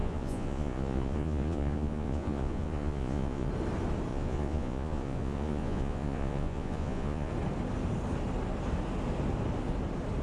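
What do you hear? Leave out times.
Intercity bus at highway cruising speed, heard from inside the cab: a steady engine and exhaust drone under constant road and tyre noise.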